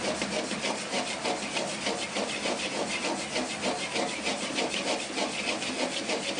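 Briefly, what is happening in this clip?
Chinese wok being tossed rapidly over a gas burner: dry granules swishing and rattling in the pan while the wok scrapes back and forth on the burner ring.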